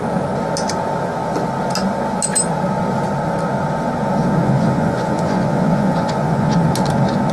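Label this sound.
milling machine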